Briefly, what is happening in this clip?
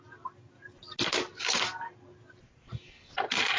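Scratching noises: a few loud scrapes.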